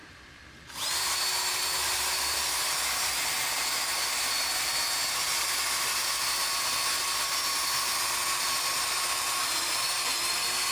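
Cordless drill switching on about half a second in and then running steadily, its bit boring down into a wooden board, with a constant motor whine over the cutting noise.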